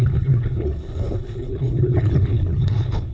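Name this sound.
underwater water noise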